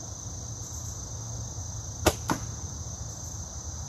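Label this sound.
bow shot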